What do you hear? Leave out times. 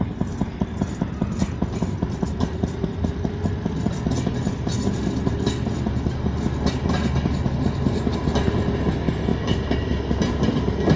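Railroad speeder cars (small motorized track inspection cars) running past on the rails.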